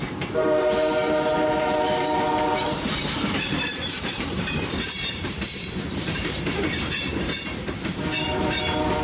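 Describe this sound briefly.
Freight train's diesel locomotive sounding its multi-chime air horn in a long, long, short, long sequence, the grade-crossing signal.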